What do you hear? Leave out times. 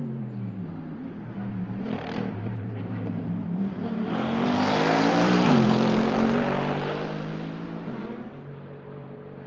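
Mercedes SLS AMG GT3 race cars' V8 engines at racing speed, passing close several times. The engine note drops through downshifts under braking and climbs again as they accelerate away, with short sharp cracks between shifts.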